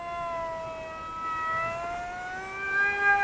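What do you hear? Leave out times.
Zeta Z84 flying wing's electric motor and propeller whining in flight, the pitch sliding up and down as it passes and the throttle changes.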